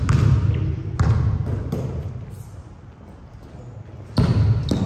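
Basketball bouncing on the court: a few sharp bounces in the first second and a half, then it goes quieter, and the court noise rises again about four seconds in.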